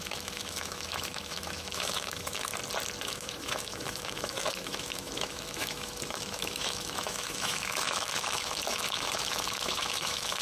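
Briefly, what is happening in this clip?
Sprat fish frying in hot oil in a metal pot, sizzling with dense crackling and popping, with a fork now and then scraping and clinking in the pot as the fish are turned.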